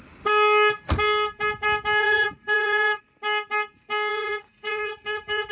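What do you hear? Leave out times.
Truck alarm sounding.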